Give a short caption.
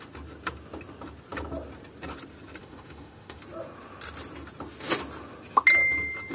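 Hands handling cables, ties and a motherboard inside a metal computer case: scattered small clicks, taps and rustles.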